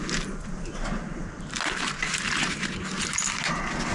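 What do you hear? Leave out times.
Packaging and a small plastic device being handled.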